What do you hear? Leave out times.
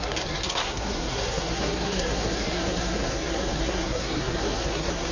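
Scania 143M crane truck's V8 diesel running steadily.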